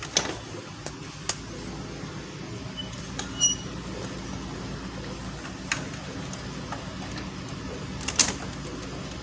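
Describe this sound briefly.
Hands handling the drum units inside a colour laser printer: scattered light plastic clicks and knocks.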